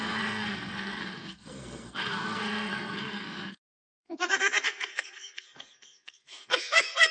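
A small dog grumbling and growling while lying on its back being held. After a brief silence, rapid high-pitched giggling laughter in quick bursts.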